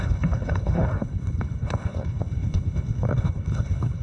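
Wind buffeting the microphone, with a few short clicks from handling the fishing tackle.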